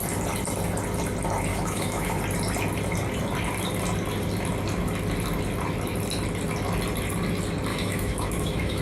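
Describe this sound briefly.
Cooking liquid drained from a tilted stainless steel pot in a thin stream, trickling and dripping into a plastic measuring jug. It is faint and steady, over a low steady hum.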